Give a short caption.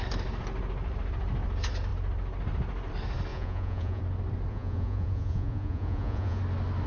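A refrigerated trailer's fridge unit motor running with a steady low hum, with a few short sharp noises over it.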